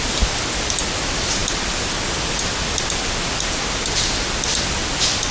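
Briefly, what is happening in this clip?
Computer mouse clicking repeatedly at an uneven pace, over a steady background hiss.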